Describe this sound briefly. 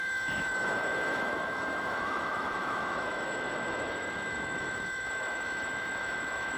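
Electric motor and propeller of a Bix3 FPV model plane heard from its onboard camera.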